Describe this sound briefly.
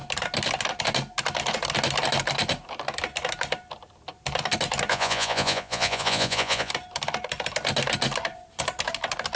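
Continuous fast touch typing on a 1993 IBM Model M buckling-spring keyboard: a dense, clicky clatter of keystrokes, stopping briefly a few times.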